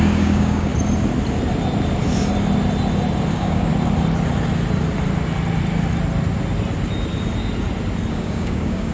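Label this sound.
engine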